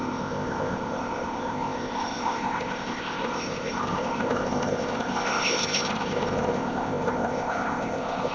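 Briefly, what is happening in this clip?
Sikorsky S-64 Skycrane heavy-lift helicopter hovering, its turbines and rotor making a steady drone with several held tones.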